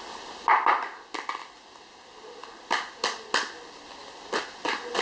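Oracle cards being shuffled by hand: a series of separate soft card slaps and snaps at uneven intervals, about ten in all.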